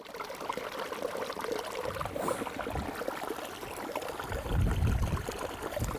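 Small stream trickling and babbling over rocks, a steady watery rush full of small splashes, with a brief low rumble about four and a half seconds in.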